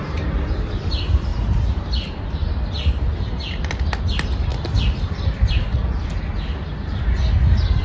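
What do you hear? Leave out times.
Small birds chirping.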